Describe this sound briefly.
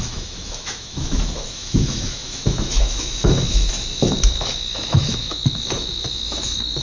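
Steady high-pitched chirring of crickets, with irregular footsteps and knocks on wooden boards.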